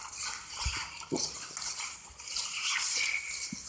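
Footsteps rustling and crunching through dry fallen leaves, with a few sharp clicks.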